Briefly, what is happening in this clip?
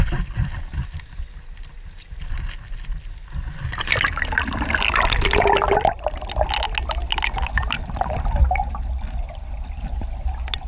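Water sloshing and gurgling around a camera held underwater in a river, heard muffled through its waterproof housing over a steady low rumble.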